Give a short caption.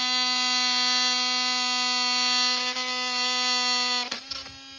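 Craftsman V20 cordless oscillating multi-tool run at a lowered speed, its wood-and-metal blade cutting through steel nails driven into a board: a loud buzzing whine.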